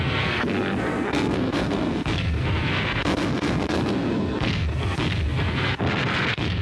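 Black-powder cannons firing in a continuous barrage, booms following one another closely and overlapping, with no pause.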